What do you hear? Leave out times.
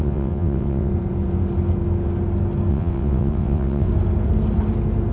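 Scania OmniCity bus under way, heard from inside the passenger saloon: a steady engine and drivetrain drone with a whine held at one pitch, over road rumble.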